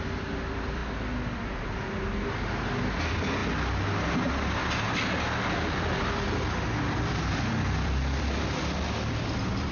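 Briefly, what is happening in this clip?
DSB IC3 diesel multiple-unit train running along the platform.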